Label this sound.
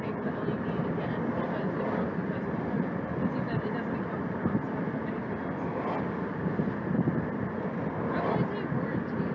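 voice, car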